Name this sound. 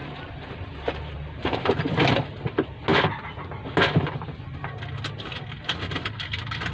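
handling objects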